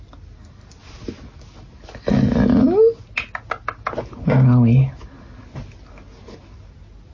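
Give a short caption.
Two short wordless vocal sounds from a woman.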